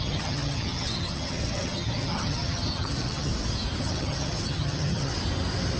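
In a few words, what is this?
wind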